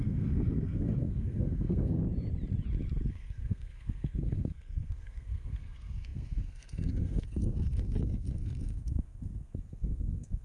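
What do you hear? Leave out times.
Wind buffeting the microphone.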